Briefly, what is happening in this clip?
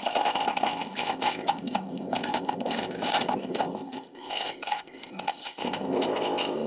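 Irregular clicks, taps and scrapes of plastic and metal as a TOA horn speaker's driver unit is handled, unbolted and lifted off its housing.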